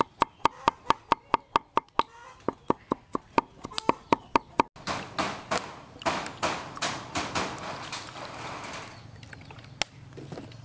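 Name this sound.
cleaver chopping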